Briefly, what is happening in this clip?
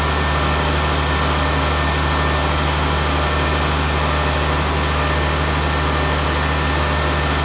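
Bucket truck's engine running steadily, a constant low drone with no change in pitch.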